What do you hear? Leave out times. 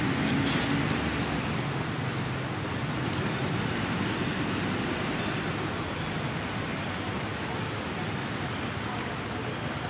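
Outdoor tree-canopy ambience.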